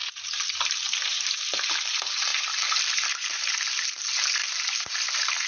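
Chicken pieces deep-frying in hot oil in a pan: a steady sizzle full of small crackling pops, which swells up at the start and then holds even.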